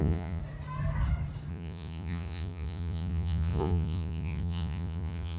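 Puppies yipping and whining as they play: a short whine near the start and a sharp yip about three and a half seconds in, over a steady low hum.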